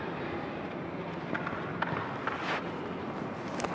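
Steady outdoor background noise with some wind on the microphone, broken by a few brief sharp sounds; the sharpest comes near the end.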